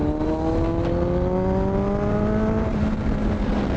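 Kawasaki Z900's inline-four engine pulling hard through a gear, its pitch climbing steadily, then dropping at a gear change about three seconds in.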